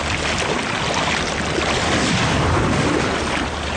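Shallow beach surf washing in and splashing around a freshly bled fish being rinsed in the water, with a wave swelling louder about two seconds in.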